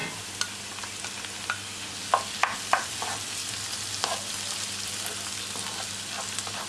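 Diced tomato tipped into onion frying in oil and butter in a frying pan, then stirred in with a wooden spoon: a steady sizzle, with the spoon knocking against the pan several times, most sharply around two seconds in.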